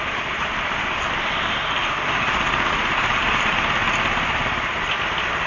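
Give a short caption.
Royal Enfield Thunderbird's single-cylinder engine running under way, mixed with steady wind and road noise.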